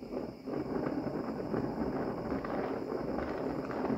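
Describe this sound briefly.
Oxy-acetylene torch with a brazing tip burning a rich flame, a steady rushing hiss with constant crackle, heating a tool-steel cutter to red heat for hardening.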